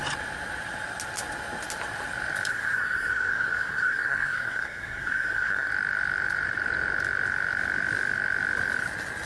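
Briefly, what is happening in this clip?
A night-time animal chorus.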